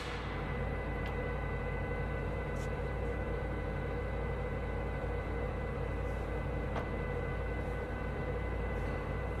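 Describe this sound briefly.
Birmingham 16 x 40 gap-bed engine lathe running with its chuck turning at 85 RPM, a steady hum and whine from the geared headstock.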